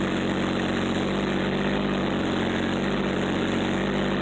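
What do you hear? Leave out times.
Heavy diesel engines running loudly and steadily: a truck idling by its vertical exhaust stack while an excavator loads debris alongside. The engine note shifts a little now and then.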